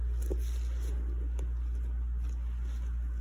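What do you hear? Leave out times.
A steady low hum throughout, with faint rustles and small clicks from gloved hands pulling a needle and string through a skinned lynx pelt to stitch a hole.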